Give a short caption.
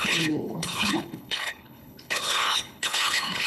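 Metal ladle and spoon clinking and scraping against a steel saucepan of milk as ghee-fried cashews, almonds and raisins are tipped in and stirred.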